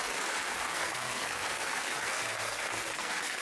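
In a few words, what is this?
applause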